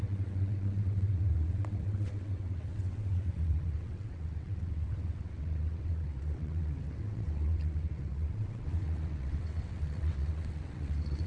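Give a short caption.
Steady low rumble of road traffic.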